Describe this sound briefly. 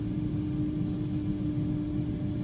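Cabin noise of a Boeing 777-200ER taxiing, its twin jet engines at low thrust.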